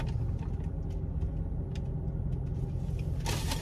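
Steady low rumble of a parked car's cabin, its engine idling, with faint small clicks and a brief rustle near the end.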